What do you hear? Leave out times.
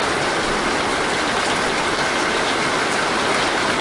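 Steady rain falling: an even, continuous hiss with the faint ticks of individual drops.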